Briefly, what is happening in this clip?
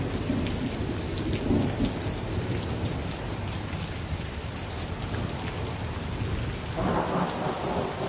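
Steady heavy rain with rolling thunder.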